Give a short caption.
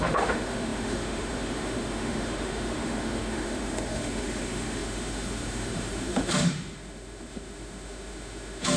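Okuma Genos CNC lathe running with a steady machine noise, broken by a few sharp knocks.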